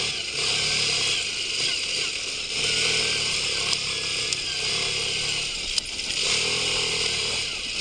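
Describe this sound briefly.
Quad bike (ATV) engine running with the throttle opening and closing as it is ridden over rough grassland, heard close up from the handlebars, with frequent knocks and rattles from the bumps.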